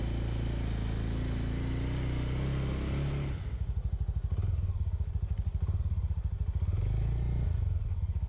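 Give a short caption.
Small Suzuki motorcycle's engine running while the bike is ridden.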